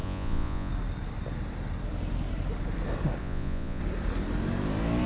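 Motorcycle running at low speed in traffic, with a steady engine rumble and road and wind noise. Near the end a pitched engine note rises and falls.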